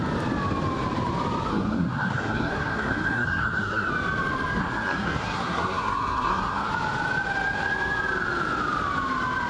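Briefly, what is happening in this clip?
A distant emergency-vehicle siren wailing.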